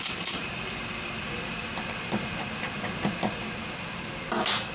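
Small clicks and taps from handling an opened smartphone and metal tweezers on a repair mat: a quick cluster at the start, a few single ticks in the middle, and a brief rustle near the end.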